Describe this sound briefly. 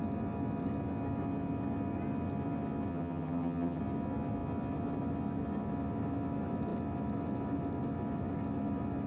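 Cabin noise of an Airbus A319-112 in flight, heard from a window seat beside the wing: the steady drone of its CFM56-5B turbofan engines, a broad rush with several steady hum tones through it.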